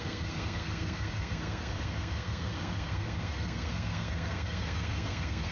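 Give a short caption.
Intermodal freight cars, double-stack container well cars and trailer flatcars, rolling past: a steady, loud rumble of steel wheels on the rails.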